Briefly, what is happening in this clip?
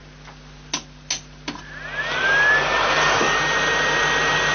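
A few light clicks of handling.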